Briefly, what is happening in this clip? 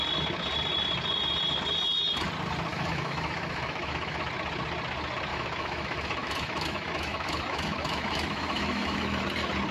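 Indo Farm 3065 DI tractor's diesel engine running steadily as the tractor moves with a mounted seed drill.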